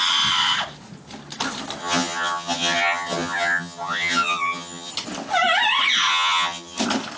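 A poodle and a parrot squabbling: dog growls and yips mixed with harsh, wavering screeches, in several loud bursts with short lulls between them.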